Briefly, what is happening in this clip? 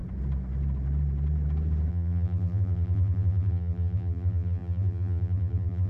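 Car engine and road noise heard from inside the moving car, a loud steady low drone.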